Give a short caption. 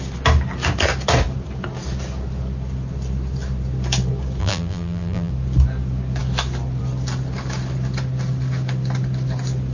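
Paper, tape and cutting plates handled and a die sandwich run through a small die-cutting machine.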